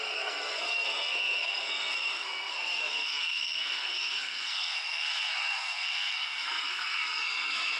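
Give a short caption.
Twin Lyulka AL-31F turbofans of a Sukhoi Su-27UB at taxi power: a steady high-pitched whine made of several tones over a rushing hiss.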